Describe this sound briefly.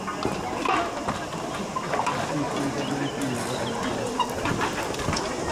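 Irregular knocks and clicks from footsteps and the swaying rope-and-plank canopy walkway.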